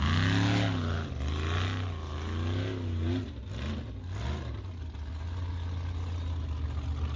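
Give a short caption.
Formula off-road buggy's engine revving hard in repeated rising and falling surges as it drives up a steep dirt hill on paddle tyres, with bursts of noise from the tyres churning dirt.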